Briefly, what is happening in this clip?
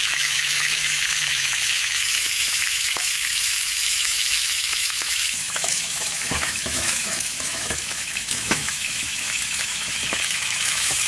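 Pork belly and pork skin sizzling steadily on a hot griddle pan.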